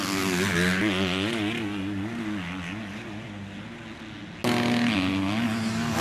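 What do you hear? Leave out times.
250cc four-stroke motocross bikes running hard on a sand track, engines revving up and falling back through corners and jumps, one or two bikes at a time.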